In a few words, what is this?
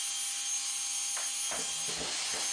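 cordless drill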